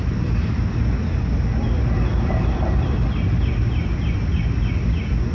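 Steady low background rumble, with a bird calling in a quick run of short chirps, about three a second, from about two seconds in until near the end.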